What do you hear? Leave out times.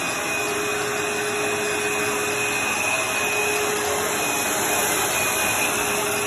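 Dirt Devil upright vacuum cleaner running continuously as it is pushed over carpet. It makes a steady rush of air with a high motor whine on top.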